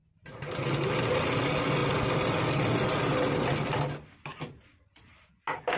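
Straight-stitch sewing machine running steadily for about three and a half seconds as trouser fabric is stitched, then stopping. A few light clicks follow, then two sharp knocks near the end.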